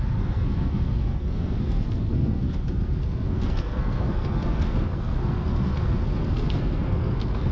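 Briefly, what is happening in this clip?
Steady low rumble of wind on the microphone while riding a bicycle, mixed with traffic noise from the highway alongside.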